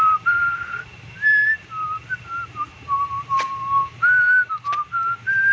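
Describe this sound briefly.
A person whistling a tune, one clear note at a time, with short held notes stepping up and down.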